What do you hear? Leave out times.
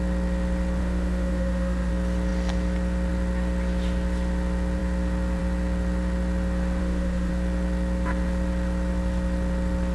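Steady electrical mains hum: a low buzz with a stack of evenly spaced higher overtones, holding at one level.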